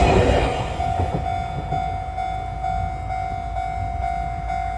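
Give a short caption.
Container wagons of a DD51-hauled freight train rolling past close by, wheels clattering over the rail joints.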